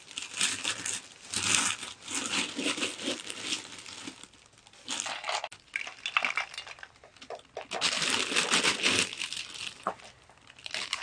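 Irregular bursts of rustling and crinkling that come and go every second or so.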